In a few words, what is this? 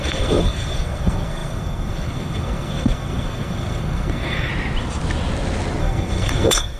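golf club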